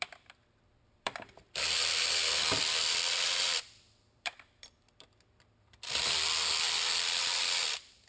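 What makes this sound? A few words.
electric ratchet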